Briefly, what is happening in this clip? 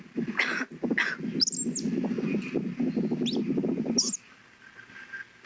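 Squirrel monkeys giving short, high chirps about a dozen times, some sliding in pitch, over a busy, rapid low smacking as they suck milk from a baby bottle.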